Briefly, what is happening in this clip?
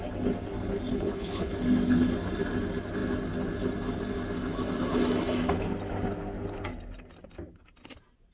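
A steady low mechanical hum with light scraping and clicking of metal parts being handled.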